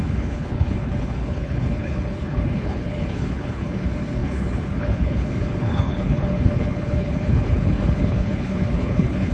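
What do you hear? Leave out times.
A train running in the station.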